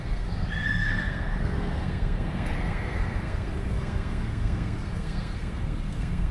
in the Park, Traffic Sound
Sony PCM D50+ Soundman OKM II
Yilan County, Taiwan, July 2014